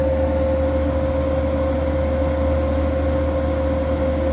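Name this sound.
solar inverter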